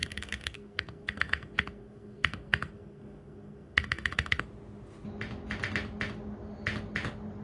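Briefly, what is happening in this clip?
Monokei x TGR Tomo keyboard with hand-lubed Geon Clear switches on an aluminum plate, no foam, clacking. First come separate presses of the modifier and stabilized keys.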